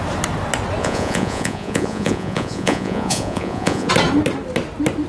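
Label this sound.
hammer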